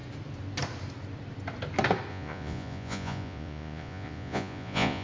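A steady low background hum with a handful of scattered knocks and clatters, the loudest about one and a half seconds in and again about four and a half seconds in.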